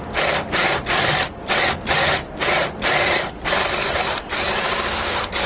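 Cordless drill driving a 1-inch spade bit into a wooden door jamb, run in short bursts of the trigger, about three a second, then in two longer runs before stopping near the end. The bit is boring the hole for the door's latch bolt to about half the jamb's thickness.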